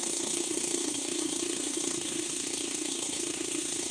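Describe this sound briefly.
Cheddar Models Puffin twin-cylinder model steam engine running on steam: a steady hiss of steam with a light mechanical rattle.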